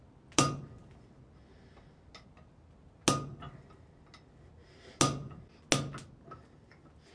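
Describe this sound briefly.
Hand hammer striking a slot punch into a red-hot bar of mild steel on an anvil, punching the slot for a sword guard.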